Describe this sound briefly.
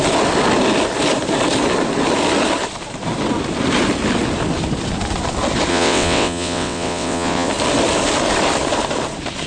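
Snowboard edges scraping and sliding over groomed snow while riding, with wind rushing over the microphone, swelling and easing with each turn.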